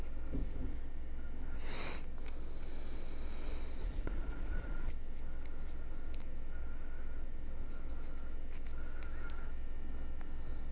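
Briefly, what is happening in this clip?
Light handling sounds of painting a small model by hand: faint clicks and soft rustles over a steady low hum.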